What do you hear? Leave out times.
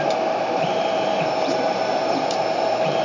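Anet 3D printer running BLTouch auto bed levelling (G29): a steady fan hum, stepper motors whining in short moves between probe points, and four sharp clicks as the probe taps the bed.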